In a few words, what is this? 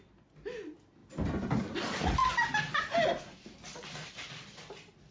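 laughter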